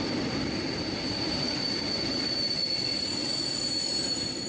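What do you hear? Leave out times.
Freight train of open-top wagons rolling past close by: the rumble of wheels on the rails with a steady high-pitched squeal over it.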